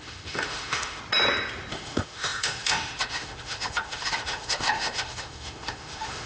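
Scattered small metallic clicks and scrapes of 10 mm nuts being threaded by hand onto steel studs, with a few sharper clicks about a second in, around two to three seconds in, and near five seconds.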